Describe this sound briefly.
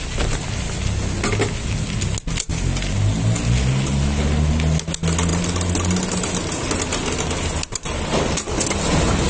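Mountain bike rolling over rough street paving.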